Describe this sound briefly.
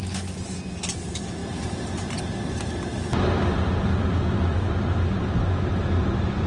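Engine and airflow drone inside an Embraer ERJ-170 airliner's cabin, steady with a low hum.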